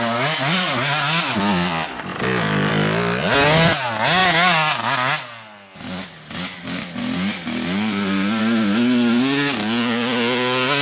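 Dirt bike engine revving hard on a trail, its pitch rising and falling again and again as the throttle opens and closes through the gears. It goes quieter for a moment about five and a half seconds in, then builds again.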